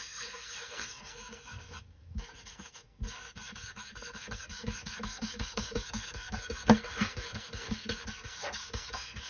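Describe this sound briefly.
A cloth rubbing dye into a guitar's wooden top in quick, short, faint strokes.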